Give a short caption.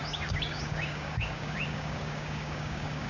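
A songbird chirping.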